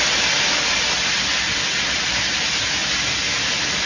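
Steady sizzle of food frying in hot oil in a pan on the stove.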